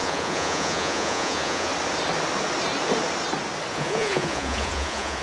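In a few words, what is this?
river rapids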